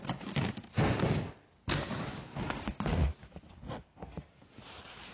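Handling noise of a phone being moved and propped into place: a series of irregular knocks and bumps with rubbing between them, the loudest knock about half a second in.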